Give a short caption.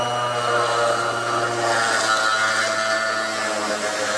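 Bench drill press running at about half speed, its bit boring slowly down into a wine cork. A steady motor hum carries throughout.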